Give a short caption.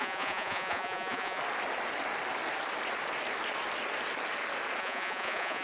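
Audience applauding steadily after a concert.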